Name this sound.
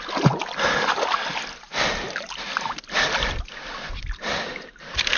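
splashing water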